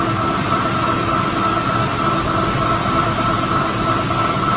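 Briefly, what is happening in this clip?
Old manual lathe running at a steady speed: a steady whine over a hum from its motor and gearing, without break or change.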